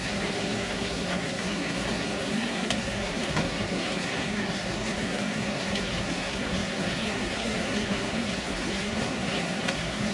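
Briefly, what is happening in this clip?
Steady, even water noise sprinkled with many small scattered ticks.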